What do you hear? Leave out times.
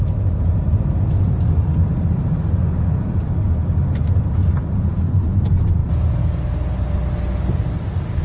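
Car driving, heard from inside the cabin: a steady low rumble of road and engine noise with scattered light ticks.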